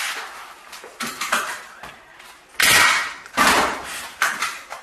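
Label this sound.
staple gun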